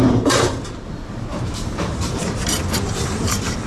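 A loud clatter of dishes in the first half-second, then scattered small clinks, over a steady low rumble of commercial kitchen machinery.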